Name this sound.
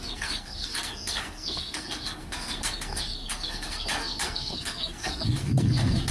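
chicks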